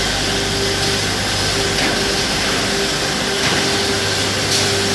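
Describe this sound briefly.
Pass-through monorail shot blasting machine and its plant running: a loud, steady machine drone with a constant mid-pitched tone and a low hum that swells and fades, with a couple of faint clanks.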